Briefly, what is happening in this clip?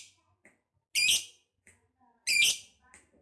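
Lovebird calling.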